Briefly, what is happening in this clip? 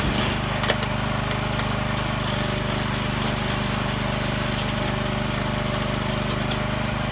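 The 14 hp Kohler engine of a firewood processor running steadily while the machine works a log.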